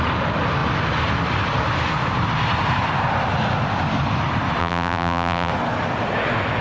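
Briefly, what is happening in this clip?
Steady jet engine noise from a Boeing 737 airliner as it touches down and rolls out along the runway.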